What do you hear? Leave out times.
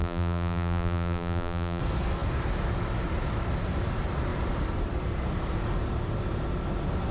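Yamaha Aerox scooter's single-cylinder engine running on the move, a steady low drone under wind and road noise.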